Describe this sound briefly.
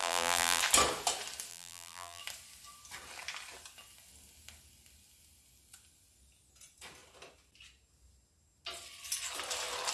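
Rice papads sizzling in hot oil.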